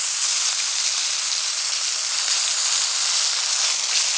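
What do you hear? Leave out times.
Sausages sizzling and spitting in a cast-iron frying pan on a folding wood-burning camp stove.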